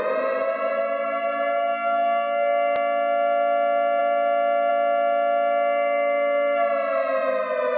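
Air-raid siren wailing at a steady pitch, then starting to wind down and fall in pitch about six and a half seconds in.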